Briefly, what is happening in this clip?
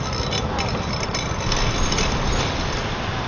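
Steady street traffic rumble.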